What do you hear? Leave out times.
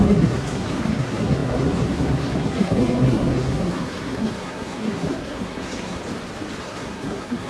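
Thunder rumbling over steady rain.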